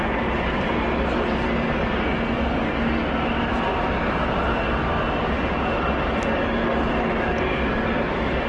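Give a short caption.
Steady ambience of a busy car-show tent: a continuous low hum and rumble with indistinct crowd chatter behind it.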